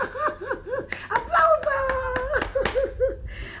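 A woman laughing heartily in quick repeated bursts, with a longer drawn-out laugh in the middle. A few sharp hand claps come about a second in.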